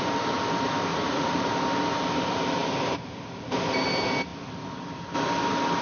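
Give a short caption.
COLZER commercial dehumidifier running: a steady rush of air from its blower with a steady mid-pitched whine.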